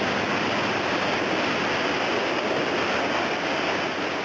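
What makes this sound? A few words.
freight train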